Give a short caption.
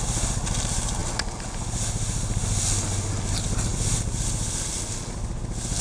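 Rustling and crackling of a nylon hay net dragged over the dry straw of a round hay bale, in repeated bursts as it is tugged into place, with a few sharp clicks and a low steady hum underneath.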